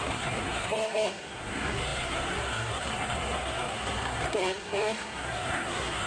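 Air horn of a red semi-truck tractor sounding two short chord-like blasts, one about a second in and one about four and a half seconds in, with steady background noise between them.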